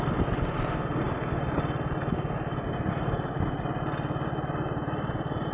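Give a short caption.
Motorcycle engine running steadily while riding along at low speed.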